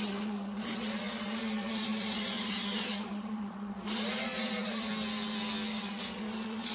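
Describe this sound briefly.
Right-angle die grinder with a Scotch-Brite disc, run in about seven short bursts. Its whine rises as it spins up and falls as it slows, with a hiss while it runs, as it buffs the edges of sheet-metal headlight bucket panels. A steady low hum runs underneath.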